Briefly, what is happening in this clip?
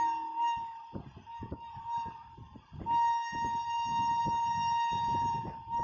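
Train horn sounding in long steady blasts.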